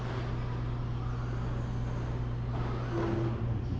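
Electric Traxxas Slash short-course RC trucks running on an indoor dirt track, a steady rushing noise of motors and tyres, over a low steady hum.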